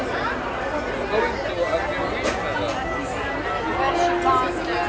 Near the Grand Place Bruxelles, Zoom H6